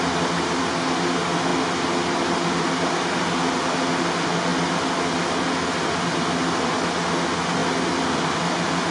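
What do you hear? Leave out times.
Steady, even hiss of background noise with a faint low hum underneath, no speech.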